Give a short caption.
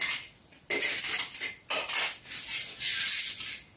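Steel masonry tool scraping and clinking against bricks and clay mortar as squeezed-out clay is struck off a brick course's joints. It comes in short bursts.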